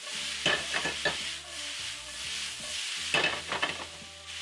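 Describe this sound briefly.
Sliced bell peppers and onions sizzling in hot oil in a frying pan, with a steady hiss. Metal tongs toss and stir them, clacking against the pan in bursts of sharp clicks.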